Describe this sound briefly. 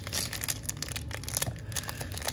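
Small clear plastic bag crinkling and crackling as fingers pull and pinch at it, trying to tear it open.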